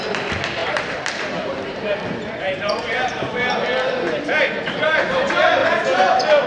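Crowd chatter in a school gymnasium, with scattered thuds of a basketball bouncing on the hardwood floor.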